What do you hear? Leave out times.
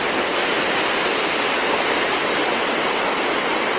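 Niagara Falls.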